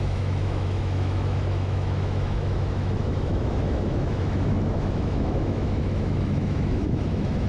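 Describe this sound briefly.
BMW R100 CS air-cooled 980 cc flat-twin boxer engine running at a steady cruise while riding, with no revving or gear changes.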